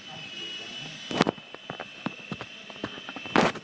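Blade micro RC helicopter's electric rotor motor whining at a steady high pitch, broken by a string of sharp knocks and clicks. The loudest knocks come about one and a half seconds in and near the end, as the helicopter comes down by the table onto the carpet.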